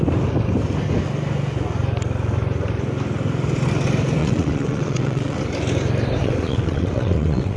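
Motorcycle engine running steadily at low road speed, its tyres rumbling over cobblestones, with wind rushing on the microphone.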